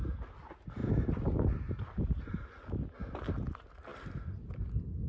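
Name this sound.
footsteps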